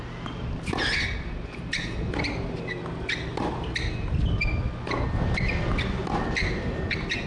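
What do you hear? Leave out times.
Tennis balls being struck by rackets and bouncing on a hard court during play.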